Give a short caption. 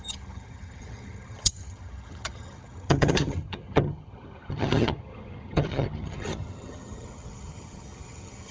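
Handling noises from working on a van roof.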